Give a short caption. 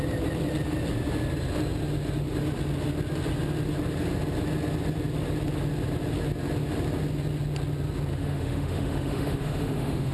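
Dirt-track sportsman modified race car's V8 engine, heard from inside the car, running hard and steady under racing load, its pitch rising and falling a little through the laps.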